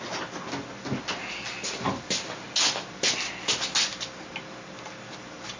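Sharp metal clicks and short scrapes as the water-pump impeller and its drive key are worked off the driveshaft of an outboard's lower unit, a handful of them between about one and a half and three and a half seconds in.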